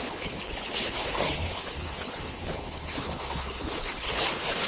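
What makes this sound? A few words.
water lapping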